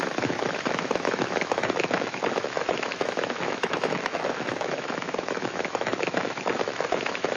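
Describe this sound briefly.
A small herd of horses galloping on dry, hard ground.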